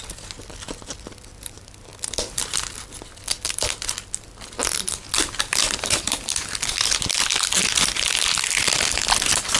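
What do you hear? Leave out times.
Plastic wrapping on a toy capsule ball being torn and crinkled by hand: scattered sharp crackles.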